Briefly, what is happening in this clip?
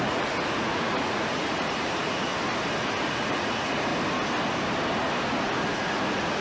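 F-35B Lightning II jet engines running at high power: a loud, steady rushing roar with high whining tones.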